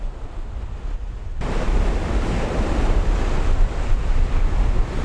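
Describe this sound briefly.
Ocean surf breaking and washing through the shallows, with wind buffeting the microphone.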